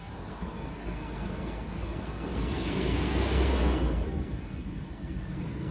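Wind buffeting the microphone in a low rumble over the steady rush of river water, swelling louder for a couple of seconds about midway, with a single sharp click near the end.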